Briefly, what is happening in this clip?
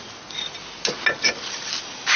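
Irregular sharp metallic clicks and clinks as a steel wheel-stud flange is worked onto the splines of a Classic Mini's front hub, metal knocking on metal as the splines and bolt holes are lined up.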